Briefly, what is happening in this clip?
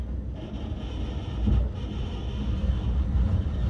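Vienna tram running along its rails with a steady low rumble.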